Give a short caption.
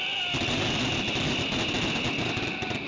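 Mascletà firecrackers and fireworks going off in a dense, continuous barrage of bangs and crackling, with a few whistling glides.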